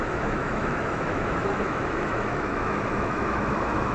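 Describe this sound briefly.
MTR M-train electric multiple unit pulling out of a station, heard from inside the car.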